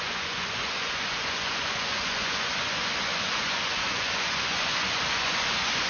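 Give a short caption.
Small waterfall pouring over a rock ledge into a creek.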